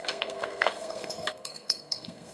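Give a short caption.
Wet cat food being squeezed out of a plastic pouch into a ceramic bowl: crinkling of the pouch and small squelches and clicks, over a faint steady hum.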